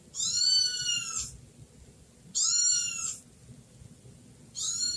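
Kitten meowing three times, about two seconds apart: high-pitched calls that rise and fall, each under a second long.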